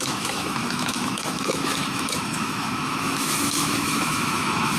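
Dry leaf litter crackling in short, sharp clicks as macaques move over it, several close together in the first two seconds or so and one more a little before four seconds, over a steady faint background.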